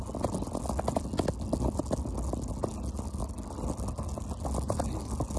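Scooter rolling over a dirt and gravel road: a steady low rumble from the wheels with many small rattling clicks throughout.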